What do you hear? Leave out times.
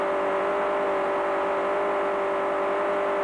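Ford 427 V8 racing engine running hard at steady speed on a test dynamometer, with a steady whine over the engine noise.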